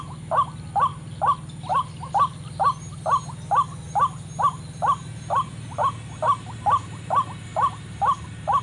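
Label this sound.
waterhen call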